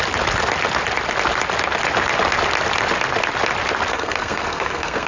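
A crowd applauding: many hands clapping steadily at once, with a few sharp single claps standing out.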